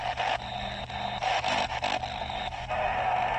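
Shortwave static and hiss from the XHDATA D-368 radio's speaker as it is tuned across the band with its telescopic antenna retracted, with a few short bursts and a thin whine of weak signals passing as the dial moves.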